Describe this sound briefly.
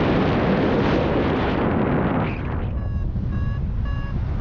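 Wind rushing over the microphone in paragliding flight.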